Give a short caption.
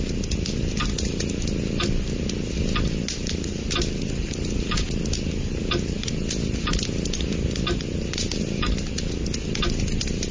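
A sheet of origami paper rustling and crackling as it is folded and creased by hand: many small crisp clicks over a steady low background noise.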